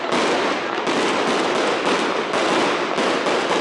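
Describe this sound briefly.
Fireworks display: aerial shells bursting overhead one after another, a dense run of bangs and crackling with no pause.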